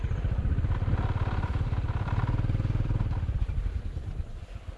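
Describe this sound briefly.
Motorcycle engine running steadily.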